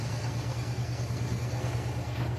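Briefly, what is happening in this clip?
Steady low mechanical hum, like an idling engine or motor, with a few faint scattered clicks.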